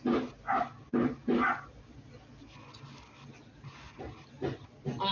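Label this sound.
bark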